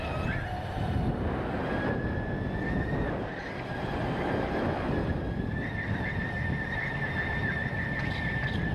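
Onboard sound of a Sodi RTX electric go-kart driven at speed: a constant rumble with a high, steady whine that comes in for a few seconds at a time, twice.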